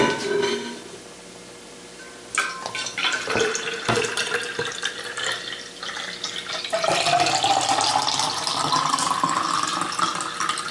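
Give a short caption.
Coffee poured from a French press into a narrow stainless-steel Hydro Flask bottle, the splashing sound rising steadily in pitch as the bottle fills.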